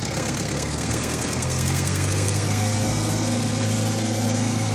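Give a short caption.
A farm machine's diesel engine running steadily under load.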